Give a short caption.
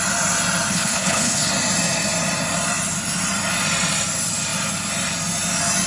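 Oxy-fuel torch flame hissing steadily as it heats a stack of steel horseshoes.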